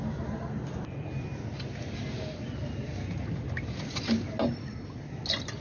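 A steady low rumble, with two short sharp knocks about four and a half seconds in.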